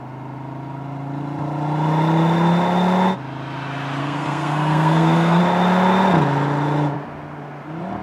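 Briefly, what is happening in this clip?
Audi RS3's turbocharged five-cylinder engine pulling hard, its note rising in pitch and growing louder.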